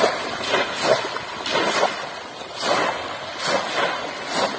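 Repeated splashing in shallow river water as bamboo polo fish traps are plunged down through the surface and legs wade through it, roughly one splash a second.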